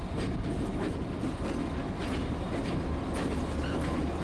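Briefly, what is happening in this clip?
Norfolk Southern diesel locomotives rolling past at close range: engines running with a steady low hum, and wheels clicking over rail joints.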